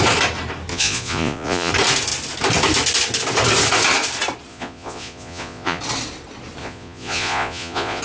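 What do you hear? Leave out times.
Glued LED backlight strips being yanked and pried off the metal back panel of a Singer SLE49E3SMTV LED TV: an irregular run of sharp snaps, scrapes and knocks with short pauses between.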